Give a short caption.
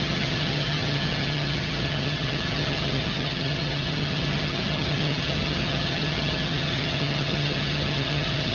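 Helicopter cabin noise in steady flight: a loud, even drone with two steady whining tones over it, heard from inside the cabin.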